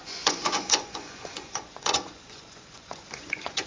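A DVI-to-HDMI adapter being pushed onto a graphics card's DVI port: a string of irregular small clicks and scrapes, the sharpest right at the start.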